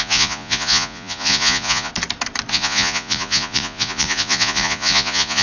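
Fast, irregular clicking of typing on a keyboard, many keystrokes a second, stopping abruptly near the end.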